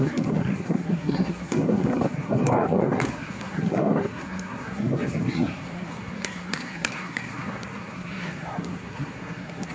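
Voices calling the score and talking, then pickleball paddles striking a plastic ball as a rally starts: a few sharp pops in the second half, under a second or so apart.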